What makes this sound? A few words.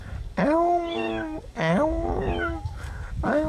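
cat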